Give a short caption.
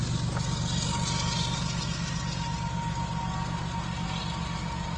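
Freight train with GE ES44AC diesel-electric locomotives moving away.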